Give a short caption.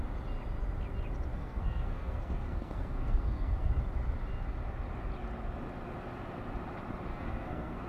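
Heavy tractor-trailer truck's diesel engine running as it hauls a low-loader carrying a railcar, with a steady low rumble.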